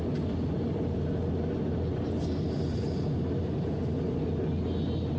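Steady low rumble of a jet airliner in flight, engine and airflow noise as heard inside the passenger cabin.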